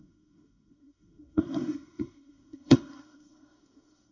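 Hands setting an iPhone and an AirPods case down on a hard tabletop: a short knock and rustle about one and a half seconds in, a small tap, then one sharp click about three seconds in, the loudest sound.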